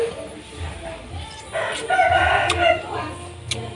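A rooster crowing once, a single call of a little over a second about two seconds in.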